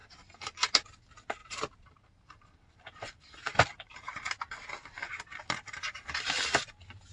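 Small cardboard sleeve and paper leaflets being handled and pulled open by hand: scattered light scratches, clicks and taps, with a longer sliding rub about five and a half to six and a half seconds in.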